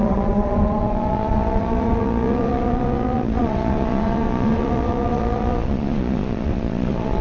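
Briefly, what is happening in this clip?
Kawasaki Z900's inline-four engine pulling under way.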